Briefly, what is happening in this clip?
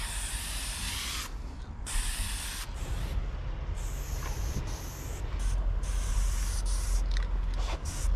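Aerosol spray-paint can hissing as white paint is laid down, in short and longer bursts with brief pauses in between.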